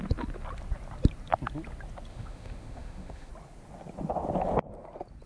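Kayak paddling on calm water: scattered paddle splashes and drips over a low wind rumble on the microphone. The sound drops suddenly about four and a half seconds in.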